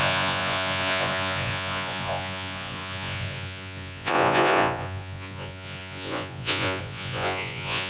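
Milk poured onto ghee-roasted semolina in a hot steel pan sizzles loudly, the hiss fading away over about four seconds. About four seconds in, a spoon clatters sharply against the pan, followed by several lighter knocks as it is stirred.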